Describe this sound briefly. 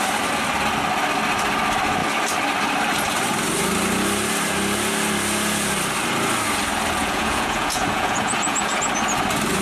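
Mini tractor's small engine running under load as it tows a trailer of children through loose dirt.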